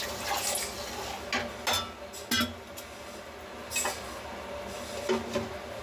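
Water poured from a steel bowl onto sugar in a kadhai to start a sugar syrup, followed by several sharp clinks and knocks of kitchen utensils, the last as a glass lid is set on the pan.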